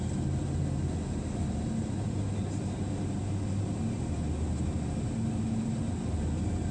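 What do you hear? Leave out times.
Steady rumble of a moving car heard from inside the cabin: engine and road noise, with a low engine hum that shifts a little in pitch.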